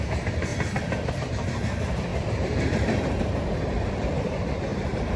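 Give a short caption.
CSX freight train's railcars (covered hoppers, boxcars and tank cars) rolling past: a steady rumble and rattle of steel wheels on the rails that swells and eases slightly, with occasional clicks.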